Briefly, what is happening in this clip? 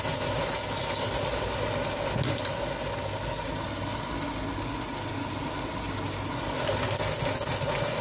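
A pot simmering on the stove: a steady bubbling hiss under a faint steady hum.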